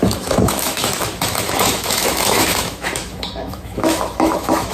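Irregular clicks and knocks of things being handled on a kitchen counter, such as a metal mixing bowl and packaging being picked up and set down.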